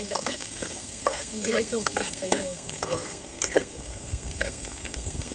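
A metal spatula stirring and scraping in a steel wok in quick irregular strokes, with diced carrots and capsicum sizzling in hot oil.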